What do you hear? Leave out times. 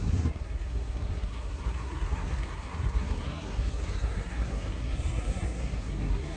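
Heavy truck's diesel engine running with a low, steady rumble.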